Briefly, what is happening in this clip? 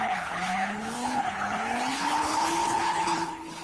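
A drift car sliding on track: the engine revs rise and fall repeatedly as the throttle is worked, over a continuous tire squeal.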